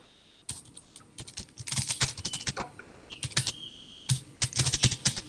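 Typing on a computer keyboard: quick runs of key clicks with short pauses between them.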